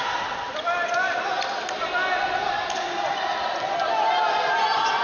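Sneakers squeaking on an indoor volleyball court: short squeals, some held for about a second, over the steady murmur of the crowd in the hall, with a few sharp taps.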